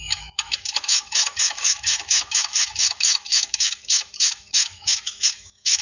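Ratchet wrench with a 3/8 socket clicking rapidly, about five clicks a second, as it tightens the end-cover screws of a forklift starter motor. The clicking starts about half a second in and stops briefly just before the end.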